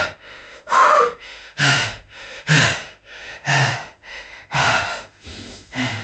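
A man breathing hard after finishing a long set of burpees: a loud, gasping breath about once a second, with quieter breaths between.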